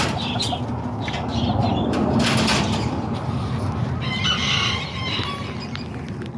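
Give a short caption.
Bird calls several times over a low rumble and rustling, with a few sharp knocks.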